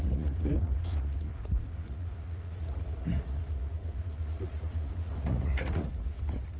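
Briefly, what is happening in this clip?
Brief, unclear remarks between two men, in short fragments, over a steady low rumble.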